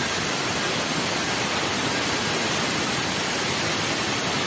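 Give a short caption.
Handheld electric marble cutter sawing through a stone slab.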